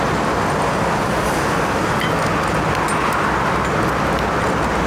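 Steady background hum of the open workshop, with a few faint, light clicks as the plastic roof-rack foot is handled.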